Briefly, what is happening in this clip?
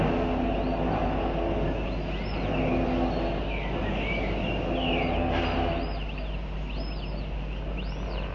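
Birds chirping, with many short high chirps and twitters over a steady low hum of the outdoor nest-camera microphone.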